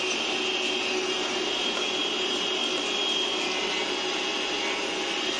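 iRobot Roomba i6 robot vacuum running on a tiled floor: a steady whir of its suction fan and brushes, with a high steady whine on top.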